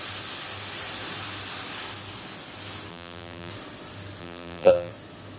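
Milk hissing as it is poured into a hot kadai, the hiss slowly dying away. A single sharp clink about five seconds in.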